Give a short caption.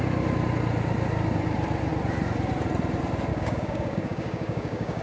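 Motorcycle engine running steadily under way, heard from the rider's seat.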